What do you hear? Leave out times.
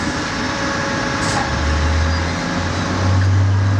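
A train with SŽ class 363 electric locomotives rolling past close by: a steady rumble of wheels on the rails that grows louder.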